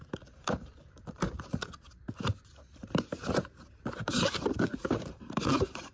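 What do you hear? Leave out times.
Cardboard shipping case being opened by hand: irregular scraping, crackling and tapping of cardboard and packing tape as the flaps are pulled back.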